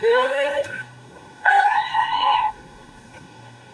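A voice making two short high-pitched cries: the first rises in pitch, the second is higher and longer and wavers.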